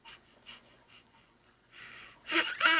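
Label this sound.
baby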